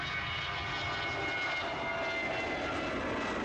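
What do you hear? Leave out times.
Jet airliner passing close by, its engine noise building up.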